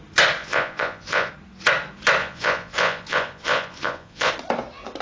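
Kitchen knife slicing a tomato on a plastic cutting board: a steady run of sharp cuts, about three a second, each ending as the blade hits the board. The cutting stops near the end.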